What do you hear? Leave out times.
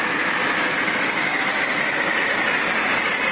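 O-gauge hi-rail model trains running on the layout: a steady rolling noise of motors and wheels on track, with no distinct clicks or whistle.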